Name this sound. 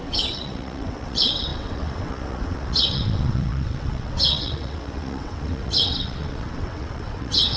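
bird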